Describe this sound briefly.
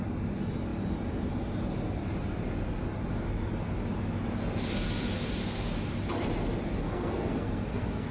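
HSG TX12036S-9 12 kW heavy-duty tube laser cutting machine running: a steady mechanical hum.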